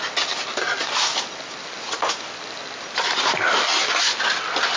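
Foam-board model airplane parts being handled and set down on paper plans: scattered rustling and light knocks, with one sharp tap about two seconds in and a longer stretch of rustling past the middle.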